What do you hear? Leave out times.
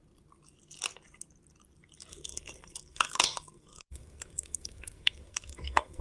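Close-miked eating.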